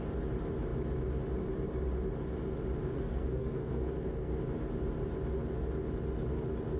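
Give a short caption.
Bombardier Q400's Pratt & Whitney PW150A turboprop engine and propeller heard from inside the cabin while taxiing: a steady, loud drone with several held tones and no change in power.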